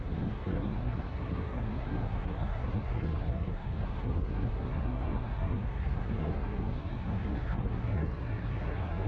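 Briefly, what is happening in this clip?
Wind buffeting a camera microphone on a road bike riding fast into strong wind: a steady, heavy rush with a deep rumble.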